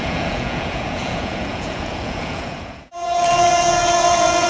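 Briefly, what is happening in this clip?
Passenger train passing at high speed.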